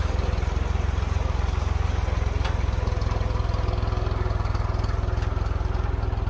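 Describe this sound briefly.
Small tractor's engine running steadily while driving, a loud, even low drone with no changes in speed.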